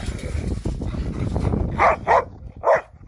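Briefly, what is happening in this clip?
Dogs barking in short, sharp barks, mostly in pairs.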